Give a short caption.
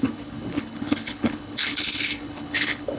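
Kitchen knife slicing a hard, raw peeled sweet potato into long strips held in the hand, making short, sharp cutting sounds in a few quick runs.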